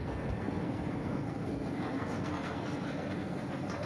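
Oblivion roller coaster train running along its steel track, a steady rumble with rapid clatter and a steady hum under it.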